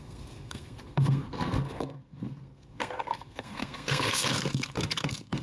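Vegetable and fruit scraps tipped from a plastic bucket into a plastic trash-can compost bin: a run of knocks and clatters as pieces land and the bucket hits the bin, the sharpest about half a second in, and a longer noisy spill of scraps around four to five seconds.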